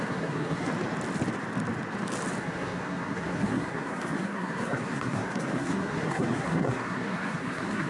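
Steady road and wind noise inside a moving car, an even rushing hiss. A couple of short thumps come about six and a half seconds in.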